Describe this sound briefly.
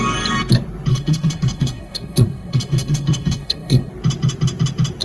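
Video slot machine spinning over and over.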